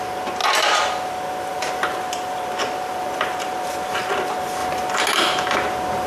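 Small clicks and rattles of metal bolts and fan-shroud parts being handled as the radiator cooling fan's top mounting bolts are started by hand. There are short clattering bursts about a second in and around five seconds, a single sharp click a second later, and faint ticks in between.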